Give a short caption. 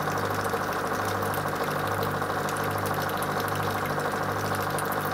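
A small machine humming steadily, its low note throbbing slowly and regularly.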